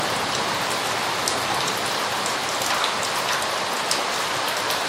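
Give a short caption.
Steady light rain falling, an even hiss with scattered single drips ticking close by.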